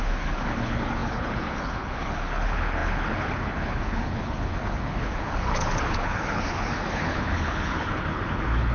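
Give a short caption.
Road noise of a car driving, recorded from the moving vehicle: steady tyre and engine rumble.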